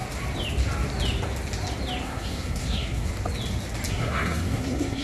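An animal's short, high chirps, each falling in pitch, repeated about seven times at a steady pace of roughly one every three-quarters of a second.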